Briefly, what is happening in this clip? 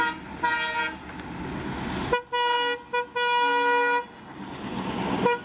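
ALCO-design WDM 3D diesel locomotive sounding its horn as it approaches.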